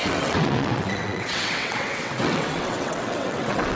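Table tennis ball pinging off paddles and table during a rally, over the steady din of a large hall with other tables in play.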